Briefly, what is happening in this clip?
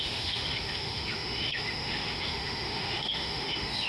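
Steady, high-pitched insect drone with many short bird chirps over it throughout.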